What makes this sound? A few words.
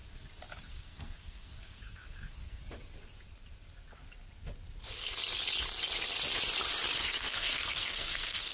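frying oil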